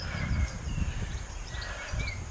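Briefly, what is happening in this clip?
Wind buffeting the microphone of a camera on a moving bicycle, a low, rising and falling rush, with small songbirds whistling short gliding notes and chirps above it throughout.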